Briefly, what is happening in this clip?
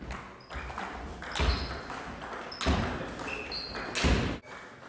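Table tennis rally: the ball clicking and pinging off the table and bats in quick succession, with several louder thumps among them.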